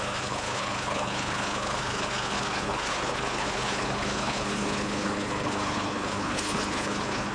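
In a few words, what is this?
lawn mower engine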